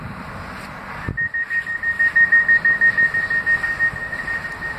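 Metrolink M5000 tram's door warning sounding: a rapid high-pitched beeping, about five beeps a second, that starts with a click about a second in and keeps going.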